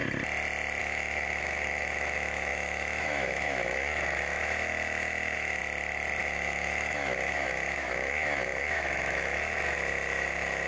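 Chainsaw engine running at a steady speed, then dropping in pitch near the end as it slows back toward idle.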